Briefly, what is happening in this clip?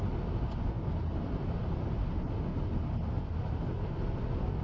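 Snow-plow truck driving over snow, a steady low rumble of engine and road noise heard from inside the cab.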